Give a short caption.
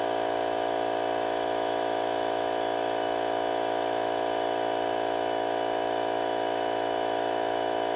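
DeWalt FLEXVOLT 60V cordless 2.5-gallon air compressor running steadily, pumping its tank back up to 135 psi.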